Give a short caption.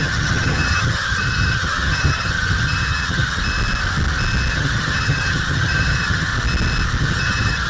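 WLToys V262 quadcopter's motors and propellers whining steadily as heard from the onboard camera, the pitch wavering slightly with throttle changes, over a low rumble of wind on the microphone.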